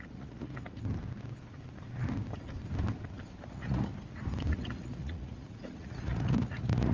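A person chewing a large mouthful of chocolate and peanut butter candy with the mouth closed. The soft, moist chews come in a slow, steady rhythm of about one a second, with small mouth clicks, and grow louder near the end.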